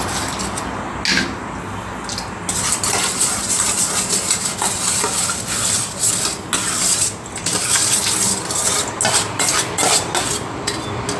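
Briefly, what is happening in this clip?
A metal spoon scraping and clinking against a stainless-steel bowl as lumps of palm sugar are scooped out and dropped into a wok of water, in irregular knocks and scrapes.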